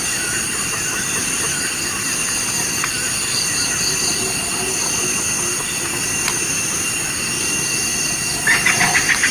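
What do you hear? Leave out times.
Red junglefowl calling.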